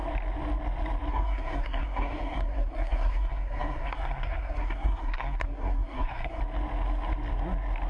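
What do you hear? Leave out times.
Steady rushing and rumbling from riding a bicycle along a gravel track: wind buffeting the camera's microphone over the rumble of tyres rolling on the gravel. The noise stays unchanged throughout.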